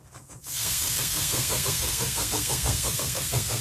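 Steady hiss over a low hum, starting about half a second in, with a faint quick regular ticking running through it.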